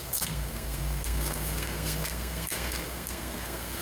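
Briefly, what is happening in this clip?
Small paper and adhesive handling sounds: scattered soft clicks and ticks as foam pop dots are peeled from their backing and a paper heart is pressed onto card stock.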